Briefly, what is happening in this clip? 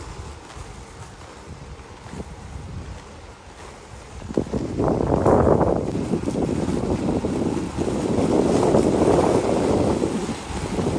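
Skateboard wheels rolling over a rough tarmac path, with wind buffeting the microphone.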